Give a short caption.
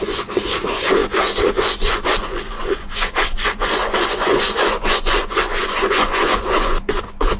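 A small wooden-handled dauber brush scrubbing neutral leather cream into the smooth leather of a Red Wing boot in quick back-and-forth strokes.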